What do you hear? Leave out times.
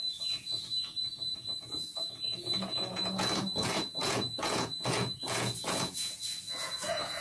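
Mechanism of a CNY portable computerized embroidery machine clicking and clacking as its handwheel is turned by hand.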